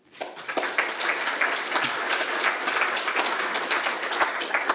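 Audience applauding: the clapping swells within the first second, then holds steady.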